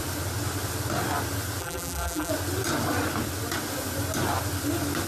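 Nimki dough strips deep-frying in refined oil in a pan, a steady sizzle, partway through cooking and not yet browned. A metal spoon stirs them, clicking against the pan about six times, loudest about four and a half seconds in.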